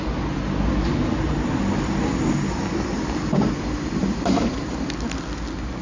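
Steady low rumble of outdoor urban background noise, with two brief louder sounds about three and a half and four and a half seconds in.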